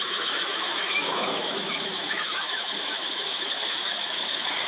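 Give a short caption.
Steady, high-pitched drone of insects buzzing in the trees.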